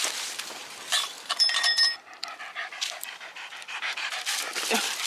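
Small dog panting quickly, with rustling and crunching over dry leaves and pine needles. There is a loud clatter of sharp clicks about one and a half seconds in, and a short wavering whine near the end.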